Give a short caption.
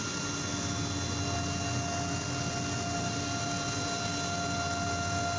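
High-speed CNC milling machine cutting aluminium sheet: the spindle whines at a steady high pitch over a hiss of cutting.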